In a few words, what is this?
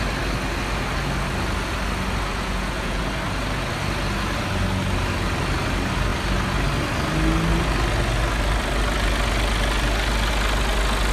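truck engine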